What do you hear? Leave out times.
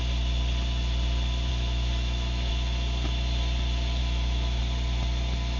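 Steady low electrical hum with a constant hiss and a few faint steady whining tones above it.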